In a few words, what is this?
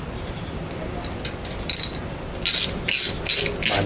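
ratchet wrench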